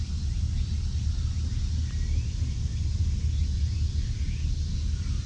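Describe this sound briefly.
Outdoor ambience.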